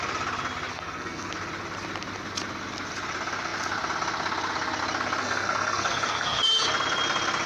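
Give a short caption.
Swaraj 735 FE tractor's three-cylinder diesel engine idling steadily.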